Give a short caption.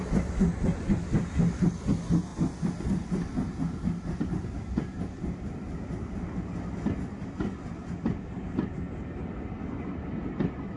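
GWR 1500 class pannier tank steam locomotive No. 1501 working a train past at close range.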